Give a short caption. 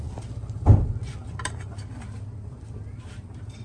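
A metal spoon scrapes and clinks against a small saucepan and a grill grate as sauce is spooned over mussels on a charcoal grill.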